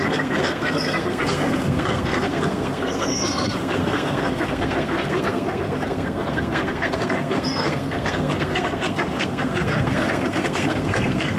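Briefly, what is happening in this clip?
A large flock of mallards quacking continuously in a dense, overlapping chorus. Short high thin calls of other birds break through now and then.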